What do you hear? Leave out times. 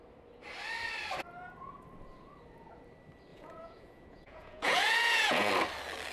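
Power drill worked against a wooden door frame in a series of short bursts, its motor pitch rising and falling back with each pull of the trigger.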